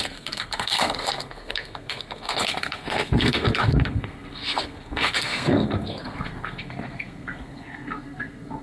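Plastic wrapping crinkling, with light clicks as blocks of kiri-mochi are unwrapped and set into a glass bowl. The handling is busiest in the first six seconds, then thins out to faint small ticks.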